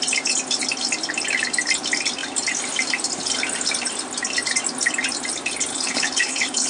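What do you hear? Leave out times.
Water dripping and trickling: a dense, irregular patter of small drips.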